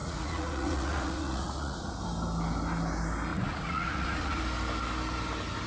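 Diesel engine of a semi-trailer truck running steadily as the rig pulls away, a low engine hum.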